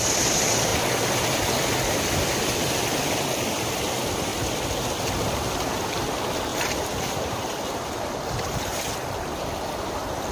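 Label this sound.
river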